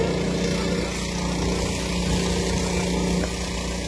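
An engine running steadily at an even speed, with a steady hiss over it.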